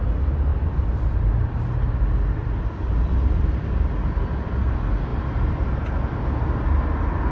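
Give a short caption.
Steady low rumble of an idling vehicle engine.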